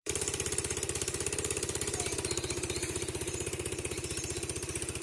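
An engine running steadily with a rapid, even pulse, starting just after the opening moment.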